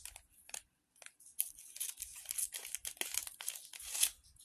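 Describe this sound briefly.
A LEGO minifigure blind bag being torn open and crinkled while it is handled, in long rustling stretches with small clicks.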